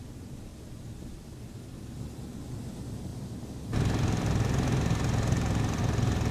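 Engine of a Snowdog tracked motor sled running steadily while travelling over lake ice. It is low and muffled at first, then suddenly much louder and closer about four seconds in.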